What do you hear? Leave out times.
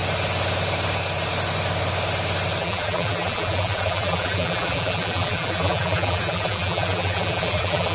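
Steady drone of the blower that drives air along the water surface of a capped wind-wave tank, with a low hum under a broad rush of air.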